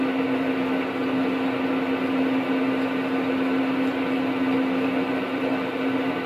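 A motor running steadily: a constant low hum with an even hiss.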